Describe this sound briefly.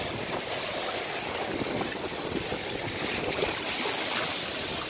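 Ocean surf breaking over a coral reef and seawater washing in a hole in the limestone rock, the noise rising and falling in surges, with wind buffeting the microphone.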